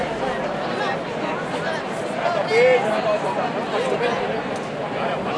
ambience mid crowd ext sant celoni
ambience, celoni, crowd, ext, mid, people, sant